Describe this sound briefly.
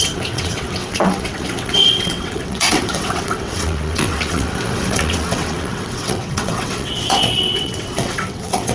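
Chicken korma gravy bubbling in a large aluminium pot, with a metal ladle clinking and scraping against the pot as it is stirred, a knock now and then.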